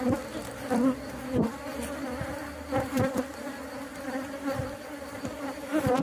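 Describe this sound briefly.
Honeybees buzzing around a hive box, a steady hum with a few brief louder buzzes.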